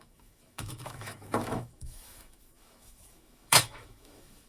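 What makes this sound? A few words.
plastic packaging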